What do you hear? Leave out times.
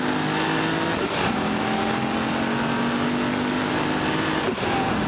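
Turbocharged 2JZ-GE inline-six of a 2002 Lexus IS300, heard from the engine bay beside its BorgWarner EFR 8374 turbocharger, pulling up through the revs.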